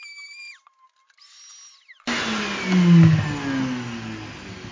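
A power tool's motor: a faint steady high whine for the first second, then about two seconds in a much louder motor sound that starts abruptly and falls steadily in pitch over the next few seconds.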